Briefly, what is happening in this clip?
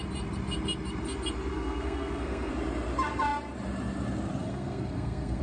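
Convoy of diesel tractors driving past close by, their engines rumbling steadily and growing louder.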